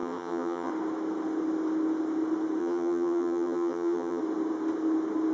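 Distant aircraft taking off: a steady rumble with a constant low hum, slowly growing a little louder.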